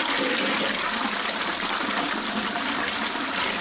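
A toilet flushing: an even rush of water, a little louder at the start, then running on steadily.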